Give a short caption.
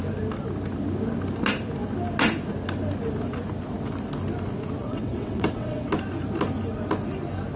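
Irregular sharp plastic clicks and taps from hands working on a laptop's plastic bottom case, about a dozen in all.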